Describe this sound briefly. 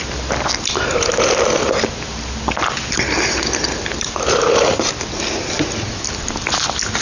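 Close-miked eating sounds: sipping spoonfuls of lentil soup and chewing.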